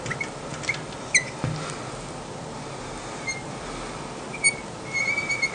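Marker squeaking faintly on a glass lightboard: short chirps as letters are written, then a longer steady squeak near the end as a line is drawn.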